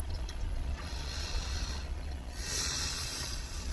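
A man chewing a mouthful of brisket and breathing out through his nose, with two long soft exhales, one about a second in and one near three seconds. A steady low rumble runs underneath.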